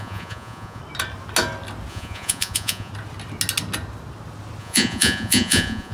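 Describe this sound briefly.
Hand socket ratchet clicking in short, irregular runs as it turns the lug nuts holding a wheel spacer to a truck's front hub.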